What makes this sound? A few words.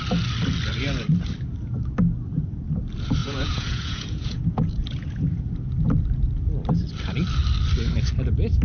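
fishing reel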